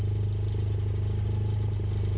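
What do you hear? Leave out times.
Engine of an X-PRO Storm running steadily at an unchanging pitch, as at a constant throttle, with a rattly clatter over it.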